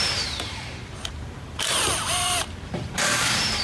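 Cordless power driver with a T30 Torx bit running in three short bursts, backing out the screw that holds the plastic engine cover. The first and last bursts trail off in a falling whine as the motor spins down.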